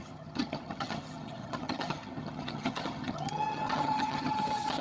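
Small ride-on scooter wheels rolling down a concrete driveway: a low rolling rumble with irregular clicks and ticks as the wheels pass over the grit and cracks. Near the end a steady high tone is held for about a second and a half.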